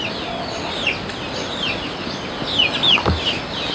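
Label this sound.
birds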